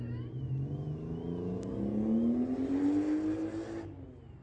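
A car engine accelerating hard, its note rising steadily for about three and a half seconds, then dropping away suddenly near the end.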